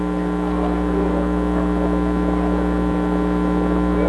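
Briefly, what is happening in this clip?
Steady electrical mains hum with many overtones, the loudest thing throughout, over faint, indistinct background sounds.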